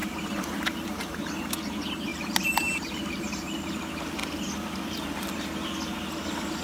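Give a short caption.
Steady low motor hum that holds even throughout, with a few faint clicks over it.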